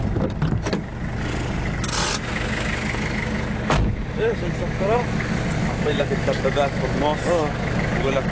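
Car engine running with a steady low hum, heard from inside the car, with a single knock about three and a half seconds in. Men's voices talking over it from about halfway through.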